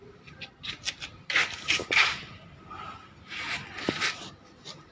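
Short, irregular bursts of metal scraping and clicking from a reel mower grinding machine being worked by hand, with no steady motor running.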